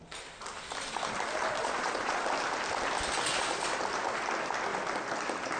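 A crowd applauding: dense clapping that starts just under half a second in, swells quickly and holds steady.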